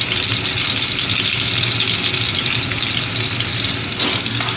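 Venison backstrap searing in an aluminium frying pan over a portable butane burner: a steady, fine crackling sizzle as the pepper crust forms.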